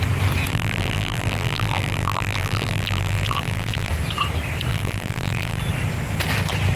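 Soft chewing and small clicks from eating snails and leaf sprigs by hand, over a steady low rumble, with faint short high chirps here and there.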